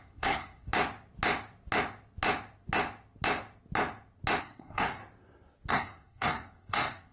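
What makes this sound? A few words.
hammer on anvil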